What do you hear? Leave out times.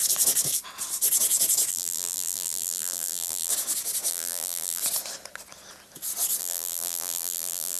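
Hand sanding: abrasive paper rubbed in fast back-and-forth strokes over a Royal Enfield Classic 350's aluminium alloy engine side cover to rub out scratches.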